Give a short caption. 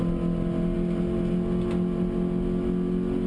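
Hyundai Excel race car's four-cylinder engine at racing speed, heard from inside the cabin. It is held high and steady.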